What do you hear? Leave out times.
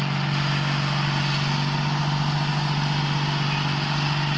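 Heavy truck engines running steadily under load, towing a truck that is stuck in mud.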